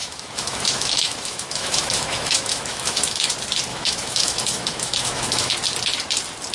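Rain falling on a swimming pool and patio: a steady hiss with many sharp, irregular drop taps close by.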